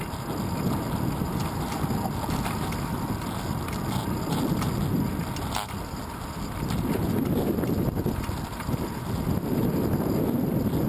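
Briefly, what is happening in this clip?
Wind buffeting and road rumble picked up by a handlebar-mounted camera on a moving bicycle: a loud, low, rushing noise that swells and eases as the bike speeds up and slows.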